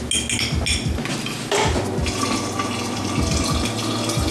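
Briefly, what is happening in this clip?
A straw clinks against a glass jar a couple of times.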